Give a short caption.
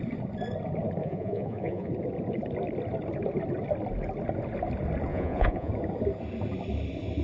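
Underwater ambience.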